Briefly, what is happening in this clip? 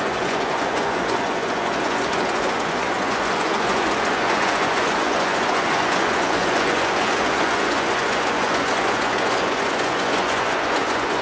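O gauge three-rail model freight train rolling past: a steady rumble of metal wheels on the track.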